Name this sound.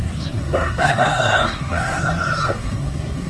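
rooster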